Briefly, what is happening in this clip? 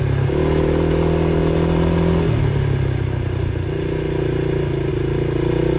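Motor running with a steady, pitched hum of several tones that shifts up or down in pitch a few times.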